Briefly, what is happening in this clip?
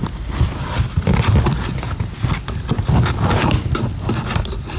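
A cardboard shipping box being cut and torn open with scissors: scattered scraping, tearing and rustling of packing tape and cardboard.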